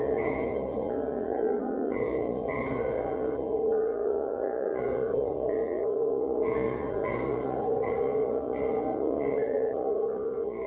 Workshop Criação de paisagens sonoras para documentário